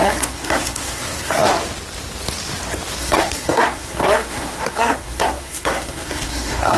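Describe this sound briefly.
Close-up eating sounds: chewing.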